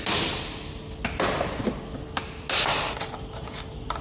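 Scattered light clicks and knocks, about seven in all, from plastic parts being handled over the engine: the oil jug, the funnel and the oil filler cap.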